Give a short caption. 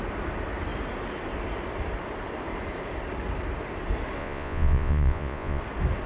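Jet engines of a twin-engine jet airliner moving away along the runway, a steady engine noise.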